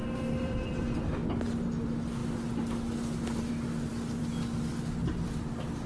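Seoul Metro Line 3 subway train running between stations, heard from inside the car: a steady rumble with an even low hum and a few faint clicks.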